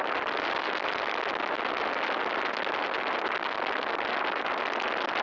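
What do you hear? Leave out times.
Steady rushing road and wind noise of a moving vehicle, heard from on board as it drives along.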